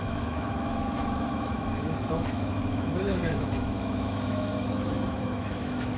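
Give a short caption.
Steady low hum of supermarket refrigeration units, an even drone with no break.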